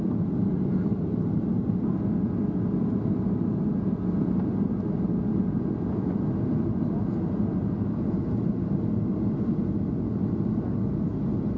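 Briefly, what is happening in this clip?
Steady low rumble of a Boeing 737-700's CFM56 jet engines and rushing airflow, heard inside the passenger cabin during the descent on approach.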